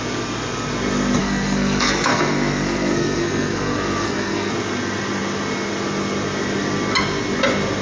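Horizontal veneer slicer running with a steady mechanical hum. There are two sharp knocks about one and a half seconds in and two more near the end.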